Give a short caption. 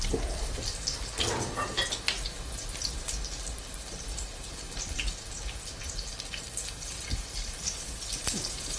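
Batter-dipped courgette flowers frying in hot oil: a steady sizzle with many small crackles.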